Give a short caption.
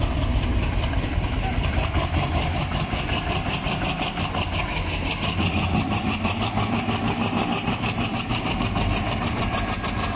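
WDG-3A ALCO diesel locomotive pulling out under power, its engine giving a loud, deep, fast throb as it passes.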